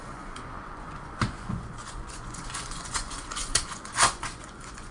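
Hockey trading cards being slid and flipped through by hand, an irregular run of light clicks and rustles that comes thickest in the second half.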